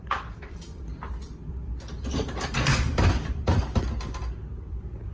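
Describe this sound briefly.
Wooden louvered window shutters being unlatched and swung open: a few light clicks.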